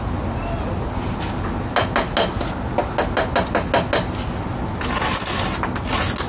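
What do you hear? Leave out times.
Steel bricklaying trowel working a brick course. It gives a couple of sharp clicks.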